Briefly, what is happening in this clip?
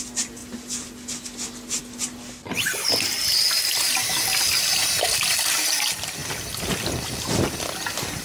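A series of light clicks.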